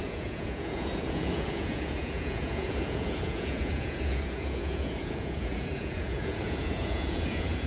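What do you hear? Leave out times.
Freight train of enclosed autorack cars rolling past close by: steel wheels running on the rails in a steady, loud noise heaviest in the low end.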